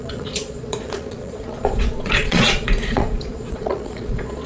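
Metal spoon clinking and scraping against a plate while scooping up food: a few light clicks, then a louder run of scrapes and clinks about two seconds in.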